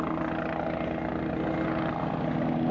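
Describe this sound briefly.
Helicopter flying over, its rotor and engine sound building steadily louder as it approaches, the tones sliding in pitch as it passes.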